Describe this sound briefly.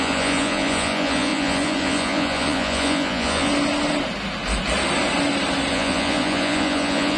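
Mitsubishi Colt Diesel truck's diesel engine straining under load as the truck pushes through thick mud, its note rising and falling steadily.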